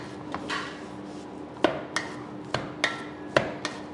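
Hands pressing and gathering a stiff semolina puri dough in a brass plate: about eight light, irregular knocks against the plate, several with a short metallic ring from the brass.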